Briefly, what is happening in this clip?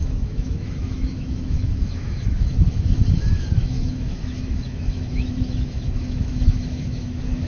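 Small birds chirping.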